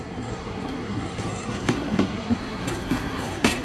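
Croydon Tramlink tram running past on curving track and moving away, with several sharp clacks about two seconds in and again near the end.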